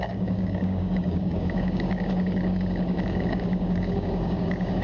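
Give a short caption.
Mini stock race car's engine heard from inside the cockpit, running hard at high revs.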